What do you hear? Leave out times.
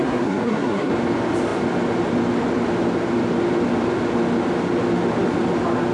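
Amtrak Pacific Surfliner train pulling into a station.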